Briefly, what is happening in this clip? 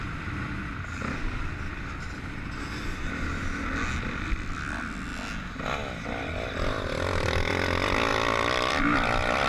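Dirt bike engine revving up and down through the gears on a motocross track, heard from a helmet-mounted camera with wind buffeting the microphone.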